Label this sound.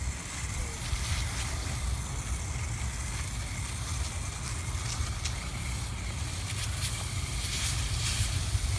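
hose spray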